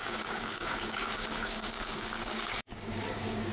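Pancake frying in ghee in a pan: a steady sizzle with fine crackles. It breaks off for an instant about two and a half seconds in, then carries on with a faint low hum under it.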